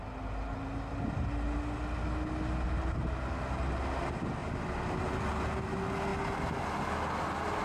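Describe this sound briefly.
Class 117 first-generation diesel multiple unit accelerating away and passing close by: its diesel engines work under power, with a pitch that rises steadily as it gathers speed and a sound that grows louder as the cars draw level.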